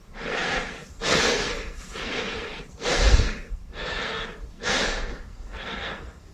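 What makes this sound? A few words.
breathing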